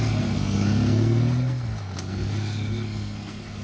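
Second-generation Dodge Ram's Cummins 5.9-litre inline-six turbo diesel revving hard under load while the rear tyres spin in grass and dirt. The engine note climbs over the first second and a half, then drops about two seconds in and runs on lower and quieter as the truck pulls away.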